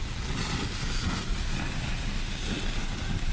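Raw chicken thighs sizzling on the grates of a hot gas grill, a steady hiss with a low rumble underneath.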